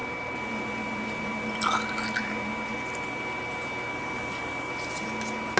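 Saline squirted from a syringe into test tubes, with a sharp click near the end, over a steady high-pitched whine in the background.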